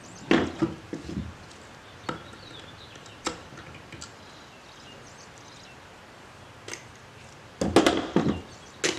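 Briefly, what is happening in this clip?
Needle-nose pliers working a plug out of a Rochester Quadrajet carburetor body: scattered metal clicks and knocks against the carburetor and the plywood board.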